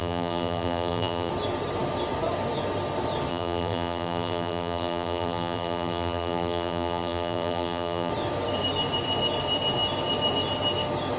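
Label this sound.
machinery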